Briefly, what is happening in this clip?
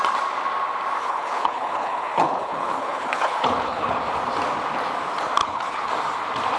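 Ice hockey play heard from on the ice.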